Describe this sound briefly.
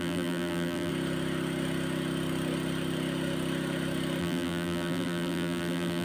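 An engine running steadily at an unchanging pitch.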